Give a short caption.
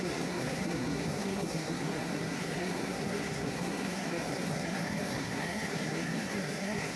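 Stainless-steel bubble washing machine running: water spraying from the nozzles and churning in the aerated tank, a steady rushing noise with a low hum.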